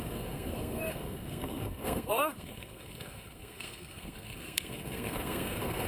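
Mountain bike descending a gravel downhill track, heard as a steady low rumble of wind on the helmet camera's microphone and tyres rolling over loose gravel. About two seconds in comes a brief shout, its pitch dropping and rising.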